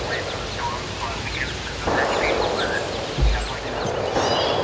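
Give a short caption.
Small backyard songbirds chirping, with many short quick notes throughout.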